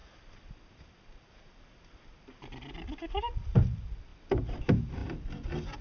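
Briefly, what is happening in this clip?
A homemade chair being lifted and set into place on a boat: a run of knocks, scrapes and thumps.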